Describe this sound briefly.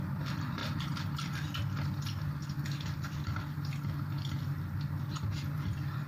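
Eating by hand: fingers picking through rice noodles and papaya salad on a plate, with scattered small wet clicks and chewing, over a steady low hum.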